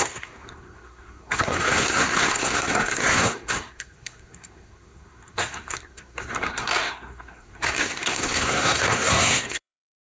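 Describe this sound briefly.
Plastic zip-lock bag crinkling in irregular bursts as hands rummage in it for MC4 solar connectors, with a few small clicks as the plastic connectors and metal crimp pins are set down on a wooden table.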